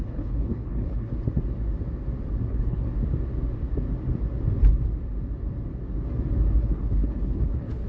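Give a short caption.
Car engine and tyre noise heard from inside the cabin, a steady low rumble.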